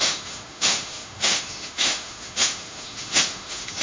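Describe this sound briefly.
Hand sickle cutting through weeds and grass stems.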